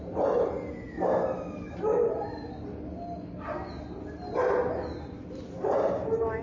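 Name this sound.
dog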